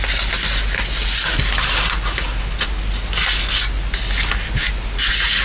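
A sheet of printer paper being folded by hand on a tabletop: faint rustling, with a few brief swishes and small crinkles as the paper is moved and the crease pressed down.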